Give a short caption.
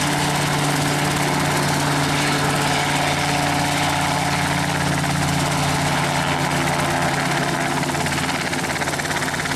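RotorWay kit helicopter hovering low, its piston engine and main rotor running steadily.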